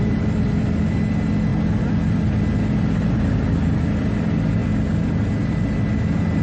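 Helicopter engine and rotor noise heard from inside the cabin in flight: a loud, steady deep drone.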